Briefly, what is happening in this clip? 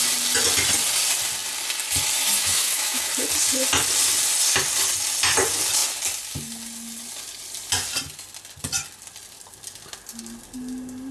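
Chicken pieces sizzling in hot oil in a frying pan, with a slotted spatula scraping and knocking against the pan as they are turned and lifted out.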